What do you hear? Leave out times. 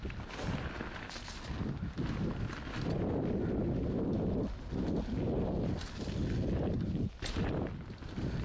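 Mountain bike riding fast down a bumpy dirt trail: wind rushing over the microphone, with tyres rolling over dirt and the bike knocking and rattling over bumps.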